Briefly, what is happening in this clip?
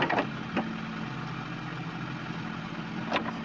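JCB 3CX backhoe loader's diesel engine running steadily while the backhoe digs.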